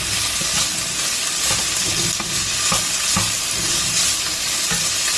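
Pork cubes and onions sizzling in a hot frying pan as they are stirred with a spatula, with three sharp clicks around the middle of the stirring.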